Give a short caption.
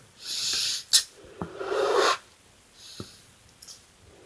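A balloon being blown up by mouth.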